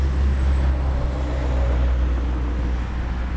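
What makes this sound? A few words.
locomotive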